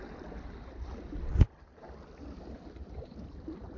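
Handling noise of a chest-mounted action camera being adjusted: fingers and sweater rubbing over the microphone, with one sharp knock about one and a half seconds in. Behind it, a steady low rumble of wind and sea washing on the rocks.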